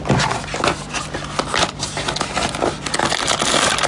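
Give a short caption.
Plastic packaging bags crinkling and tearing as hair accessories are unwrapped by hand, in irregular rustling spells with occasional sharp clicks.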